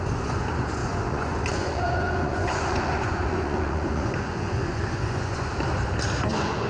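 Ice hockey play on a rink: a steady wash of skates and sticks on the ice, a few light clicks, and one loud, sharp knock about six and a half seconds in.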